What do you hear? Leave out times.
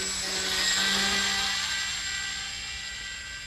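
Radio-controlled model trike flying past overhead.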